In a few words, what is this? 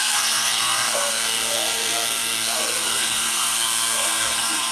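hair trimmer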